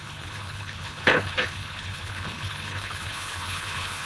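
Butter sizzling and bubbling in a frying pan as red chilli powder is stirred in with a wooden spatula. Two sharp knocks come close together about a second in.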